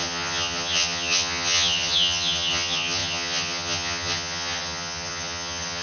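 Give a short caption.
Tropical forest ambience: a steady high insect drone, with repeated bursts of quick bird chirps.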